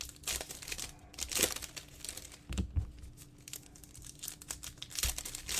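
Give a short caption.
Foil Panini trading-card packs being torn open and crinkled by hand, in irregular bursts of rustling, with a few soft thumps as packs and cards are handled and set down.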